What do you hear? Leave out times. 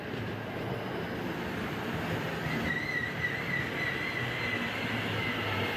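683-series electric express train rolling slowly past at close range, the whine of its motors falling in pitch as it slows.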